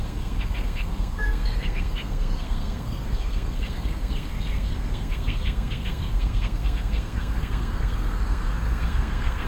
birds call, Dog sounds, Traffic sound